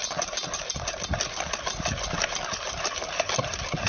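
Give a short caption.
Wire whisk beating cake batter against an enamel bowl.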